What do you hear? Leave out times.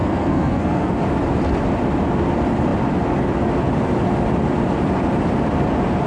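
Car driving on a paved road, heard from inside: steady engine hum and road noise.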